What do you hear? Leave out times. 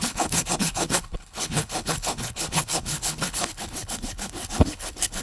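Folding hand saw cutting through dense, dead wood at its rooted base.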